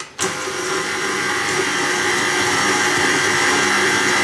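KitchenAid Artisan stand mixer switching on with a click about half a second in, then running steadily with its wire whisk and growing slightly louder as it beats egg yolks into sugar.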